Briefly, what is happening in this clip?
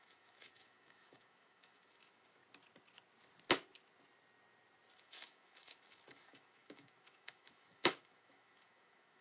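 Wire soap cutter slicing a loaf of cold-process soap into bars.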